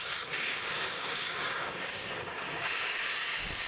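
Oxy-fuel cutting torch flame hissing steadily against a rusty steel shaft, heating a spot of the steel to glowing.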